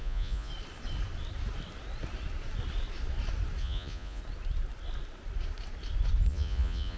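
Small birds chirping faintly, short high calls repeating every second or so, over a low rumble that grows louder near the end.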